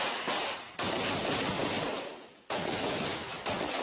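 Gunfire in a firefight: loud, sudden reports about a second apart, each trailing off over roughly a second.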